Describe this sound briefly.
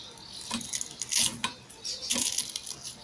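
Kitchen handling sounds while oil is strained: a paper-towel filter rustling as it is squeezed, and a plastic sieve and utensils clicking and knocking against a stainless-steel saucepan in scattered, irregular knocks.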